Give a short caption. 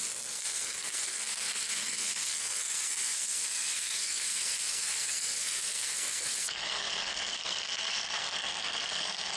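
A block of beef searing in hot oil in a frying pan, sizzling steadily and loudly.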